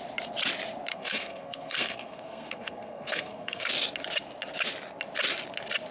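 Ferrocerium rod struck hard with the spine of a knife, striking sparks: a rapid, uneven series of short, sharp scraping strokes, about three a second.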